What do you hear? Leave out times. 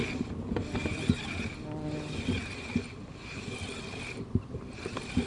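Spinning reel being cranked.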